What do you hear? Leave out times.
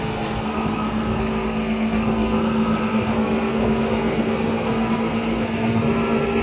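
2000 series electric train running, a steady rumble of wheels on rail with drawn-out motor and gear tones that hold steady and creep slightly higher in pitch.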